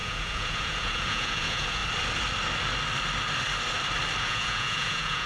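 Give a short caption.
Suzuki SV650's V-twin engine running at steady road speed under way, heard with wind rushing over the camera's microphone.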